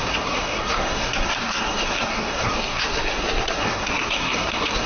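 Close-up chewing of a large mouthful of a leaf-wrapped meat bite (ssam), heard as a run of quick, irregular small wet clicks and smacks.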